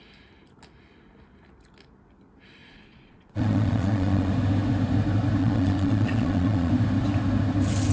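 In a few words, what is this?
frying food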